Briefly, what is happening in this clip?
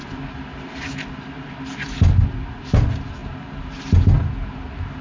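Carburetor parts and tools being handled on a workbench.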